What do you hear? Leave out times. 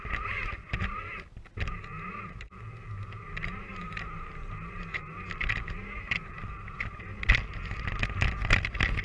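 Small RC truck's electric motor and gears whining as it drives through snow, the pitch rising and falling with the throttle, over a low rumble.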